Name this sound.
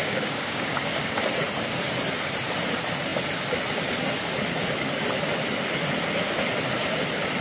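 flowing water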